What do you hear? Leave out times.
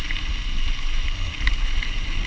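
Mountain bike rolling along a dirt track: a steady low rumble of wind on the microphone and tyres on the gravel, with scattered small rattles.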